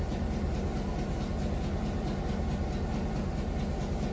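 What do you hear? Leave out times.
EMD G8 diesel-electric locomotive idling, a steady low engine drone.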